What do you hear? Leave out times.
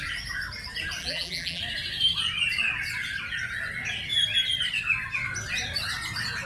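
Many caged white-rumped shamas singing at once: a dense, unbroken chorus of rapid trills and whistled phrases overlapping one another.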